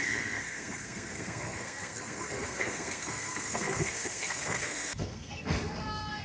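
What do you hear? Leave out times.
A steam train running: rattling and clatter inside a vintage carriage with a steady tone. After a sudden change, the steam locomotive's steady hiss follows, with several high wavering squeals over it.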